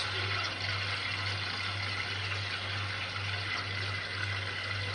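Steady low hum with a faint, even hiss underneath.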